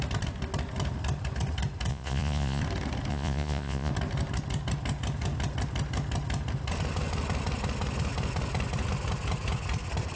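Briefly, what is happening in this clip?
Harley-Davidson Shovelhead air-cooled V-twin, just kick-started on a freshly rebuilt S&S Super E carburetor, running cold and not yet tuned.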